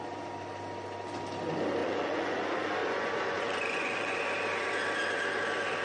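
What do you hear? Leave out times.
Metal lathe running and turning a brass bar with a carbide insert tool, the cut giving a high whine over the hum of the machine.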